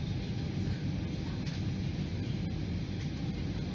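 Steady low roar of an airliner's jet engines and rushing airflow, heard from inside the passenger cabin on the approach to landing.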